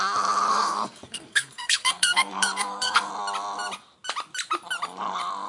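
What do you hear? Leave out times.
Chihuahua growling with its teeth bared: a high, wavering snarl in several long stretches broken by short pauses.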